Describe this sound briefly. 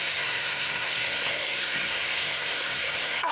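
Sliced onions and spice paste sizzling in hot oil in a wok, stirred with a wooden spatula. The spatula knocks sharply against the pan now and then, the loudest sounds over the steady sizzle.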